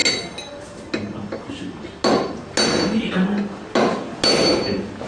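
Hammer blows driving ARP interference-fit bolts into a Ford Pinto connecting rod: a few light taps at first, then two pairs of sharp metal-on-metal strikes, each pair about half a second apart, each with a short ringing clink.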